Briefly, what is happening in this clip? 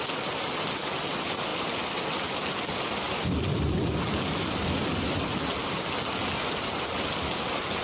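Steady rain falling, an even hiss throughout.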